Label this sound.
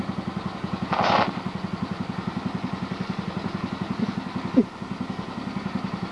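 ATV engine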